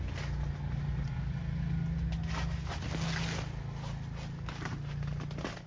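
Footsteps and the crackling rustle of dry banana leaves and leaf litter being trampled and handled, with a louder rustle about halfway through, over a steady low hum.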